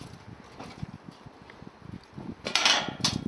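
Footsteps crossing a steel-grating footbridge, a run of short dull knocks from the metal grating underfoot. A brief rushing noise comes about two and a half seconds in.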